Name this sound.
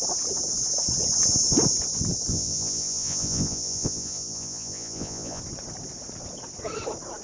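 insects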